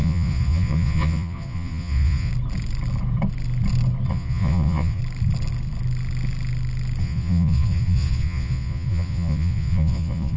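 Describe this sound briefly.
Evinrude 50 hp E-TEC two-stroke outboard motor running steadily, a low drone. Several short thumps sound over it.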